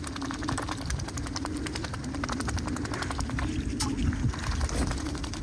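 Mute swans dabbling their bills in shallow water, feeding on floating grain: a rapid, irregular run of wet clicks and small splashes as the bills sift the surface. A low wavering hum runs underneath.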